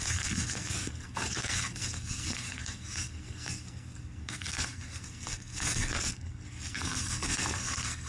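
Yellow padded paper mailer being handled and pulled open: irregular crinkling and rustling of the paper with bits of tearing.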